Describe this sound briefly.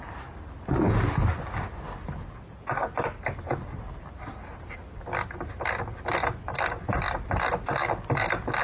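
Ratchet wrench clicking in long runs as nuts are tightened onto the bolts that hold plywood gussets to a wooden boat frame.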